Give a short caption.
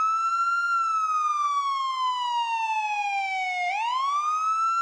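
Police siren on its wail tone: the pitch sweeps up quickly.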